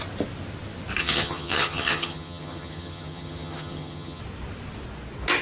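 Nails clinking and rattling in the small drawers of a parts cabinet as they are sorted through by hand, in scattered clicks about a second or two in. A sharper cluster of metallic clinks with a brief ring comes near the end.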